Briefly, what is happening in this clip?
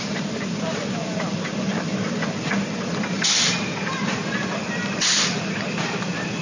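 Ride-on miniature live-steam locomotive giving five short, sharp bursts of steam hiss at uneven intervals, over a steady low hum.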